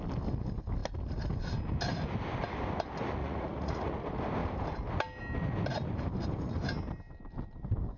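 Strong wind buffeting the microphone: a loud, continuous low rumble, with scattered short ticks and knocks over it and a brief high tone a little past the middle.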